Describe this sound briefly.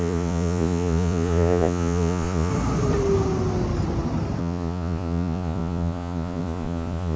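South Western Railway electric multiple unit running slowly alongside the platform.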